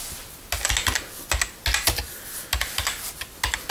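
Typing on a MacBook Pro laptop keyboard: quick runs of key clicks in about five short bursts with brief pauses between.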